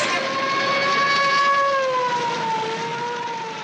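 A siren sounding one long held tone that slides slowly down in pitch over a background of noise, fading away near the end.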